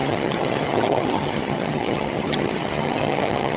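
A small, fast-flowing stream rushing steadily over its bed, with one brief faint blip about half a second in.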